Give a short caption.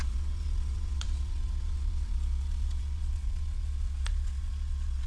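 Home-made hair-spray-can Stirling engine running at speed, about 3,150 rpm, giving a steady low hum. A few sharp ticks sound over it.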